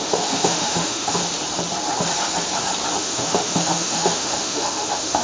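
Butter sizzling in melted caramelized sugar in a pan as it is stirred: a steady hiss with scattered small clicks.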